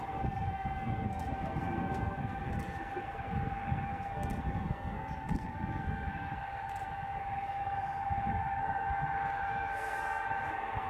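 Tupolev Tu-154 trijet's engines running at low power as the airliner rolls along the ground: a steady high whine with a fainter higher tone above it, over a low uneven rumble.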